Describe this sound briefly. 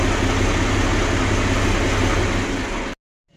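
New Holland Ghazi 65 hp tractor's diesel engine running loud and steady as the tractor is driven.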